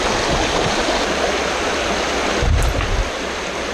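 Small rocky creek flowing steadily, a continuous rush of water. There is one dull low thump about two and a half seconds in.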